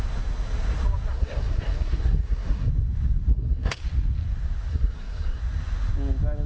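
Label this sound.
golf club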